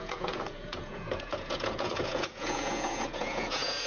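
Plastic clicks and knocks as a vending machine's bill acceptor cash box is handled and fitted back in place. Just past halfway these give way to a steady mechanical whir.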